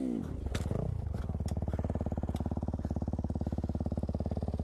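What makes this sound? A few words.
dirt bike engine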